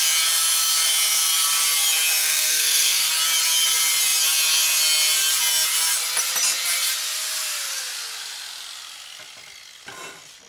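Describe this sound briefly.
Angle grinder with a cut-off disc cutting through a wooden chair leg.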